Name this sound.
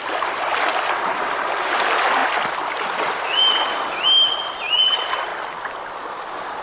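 water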